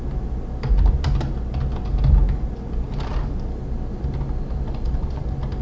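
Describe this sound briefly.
Typing on a computer keyboard: irregular keystrokes in short runs with pauses between them.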